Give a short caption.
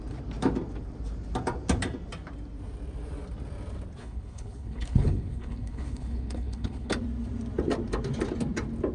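Bonnet of a Toyota Innova being unlatched and raised: a few sharp metallic clicks and knocks.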